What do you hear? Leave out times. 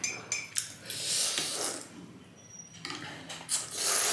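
Noodle soup being eaten from ceramic bowls: repeated wet slurps of thukpa noodles and broth, with forks and spoons clinking and scraping against the bowls.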